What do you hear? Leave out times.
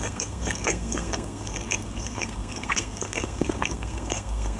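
A person biting into and chewing a burger with her mouth, a string of soft, irregular wet clicks and smacks.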